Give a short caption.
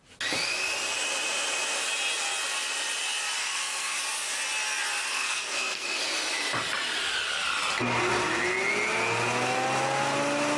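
Benchtop jointer running and planing a rough red cedar board, a loud, steady motor whine with cutting noise.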